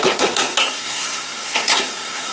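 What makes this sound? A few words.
ladle stirring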